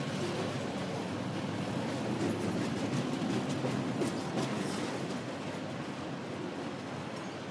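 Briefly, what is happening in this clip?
A diesel-electric freight locomotive working at full throttle passes close by.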